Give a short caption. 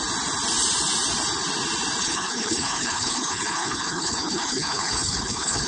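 Portable camping gas stove burner hissing steadily under a metal pot of noodles.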